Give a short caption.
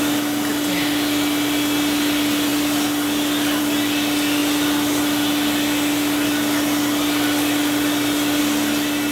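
Hydrotherapy pool's pump motor running with a steady hum over a continuous rush of moving water.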